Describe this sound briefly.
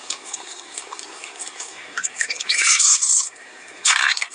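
Wire whisk beating egg yolks and sugar in a glass bowl: quick wet strokes and light clicks.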